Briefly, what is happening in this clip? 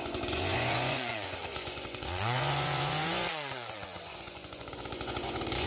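Two-stroke gas chainsaw cutting firewood.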